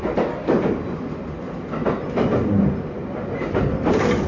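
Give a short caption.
Inside the cabin of a JR East HB-E300 series hybrid railcar running at speed: a steady rumble from the train, with frequent irregular clacks from the wheels on the track.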